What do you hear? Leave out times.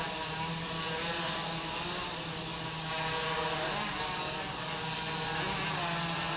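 Quadcopter with four MS2208 brushless motors and 8-inch props hovering, its motors and propellers whirring in a steady, many-toned whine whose pitch wavers constantly as the flight controller holds it level.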